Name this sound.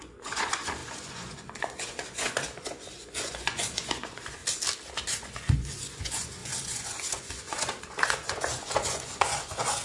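paper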